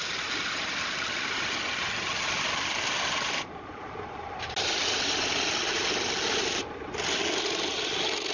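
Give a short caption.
A spinning wooden vase on a wood lathe being sanded by hand: a steady rasping hiss of abrasive on the turning wood. The sound cuts out abruptly for short moments several times.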